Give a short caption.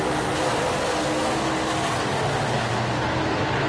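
A field of dirt super late model race cars with V8 engines running around the track, loud and continuous, their engine pitch rising and falling as the cars accelerate and pass.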